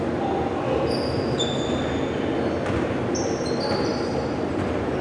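Basketball sneakers squeaking on a hardwood gym floor: many short, high squeals at irregular moments over a steady echoing hall background, with a single thud about one and a half seconds in.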